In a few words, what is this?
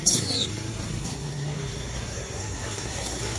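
ambience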